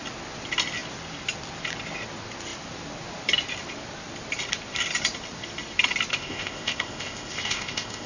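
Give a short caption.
Plastic lanyard lace (gimp) being woven by hand into a 3x3 stitch: faint, irregular clicks and crinkles as the strands are folded over one another and pulled tight, over a low hiss.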